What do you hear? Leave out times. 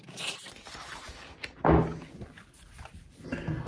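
Pages of a glossy album photobook turned by hand one after another, the paper flicking and rustling.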